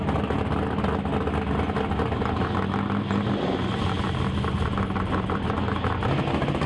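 Classic muscle car's engine running at low revs as the car rolls past, its pitch shifting a couple of times.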